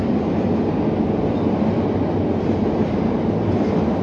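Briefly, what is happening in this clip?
CTA 5000-series subway train humming at the platform.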